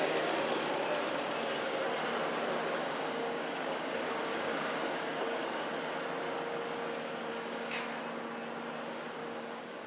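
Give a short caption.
Caterpillar tracked excavator's diesel engine and hydraulics working as the machine swings and digs.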